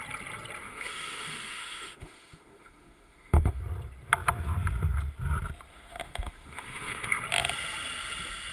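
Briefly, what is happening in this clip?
A scuba diver breathing underwater through a regulator, several breaths in turn.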